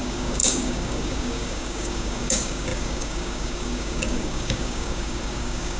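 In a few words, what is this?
lock cylinder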